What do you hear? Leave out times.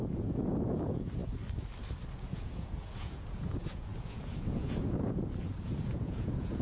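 Wind buffeting the camera microphone: a loud, gusting low rumble that rises and falls.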